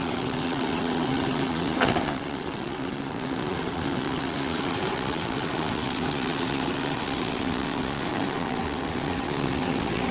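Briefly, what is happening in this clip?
Volvo EC210B LC crawler excavator's diesel engine running steadily as it digs in wet mud.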